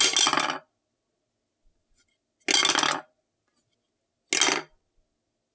Sound effects > Objects / House appliances
wooden utensils a
Picking up and dropping some wooden utensils on a countertop multiple times.